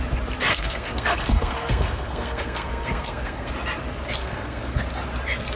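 Husky puppy panting quietly, with a few faint scattered clicks and rustles.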